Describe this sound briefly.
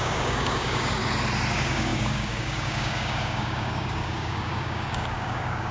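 A car drives past on the road.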